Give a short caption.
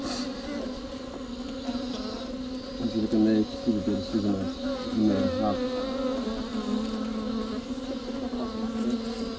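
Many bees buzzing close to the microphone inside a hollow tree trunk: a steady drone with the pitch wavering as individual bees fly near and away. The bees are trapped in the trunk and trying to get out.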